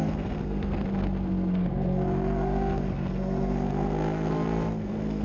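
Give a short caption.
Onboard sound of a road vehicle's engine driving along a winding road.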